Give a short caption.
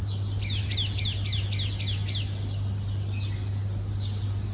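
House sparrows chirping over and over.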